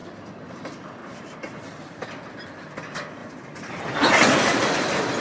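Freight train of covered hoppers and tank cars rolling past close by, wheels rumbling with scattered sharp clicks over the rail joints. About four seconds in, a loud rushing hiss swells suddenly and slowly fades.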